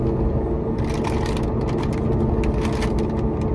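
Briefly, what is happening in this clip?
Steady engine and road rumble of a car heard from inside the cabin while driving.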